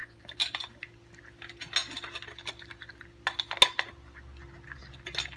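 Two miniature schnauzer puppies eating dry kibble from stainless steel bowls: irregular clinks and rattles of kibble, muzzles and teeth against the metal, with one sharp clink about three and a half seconds in.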